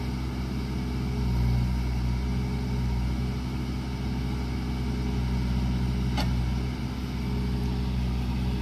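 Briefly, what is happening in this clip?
Case 580 Super M backhoe's four-cylinder diesel engine idling.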